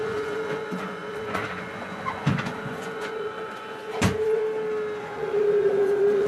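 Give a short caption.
Vacuum cleaner running with a steady motor whine whose pitch wavers slightly now and then, and a few sharp knocks.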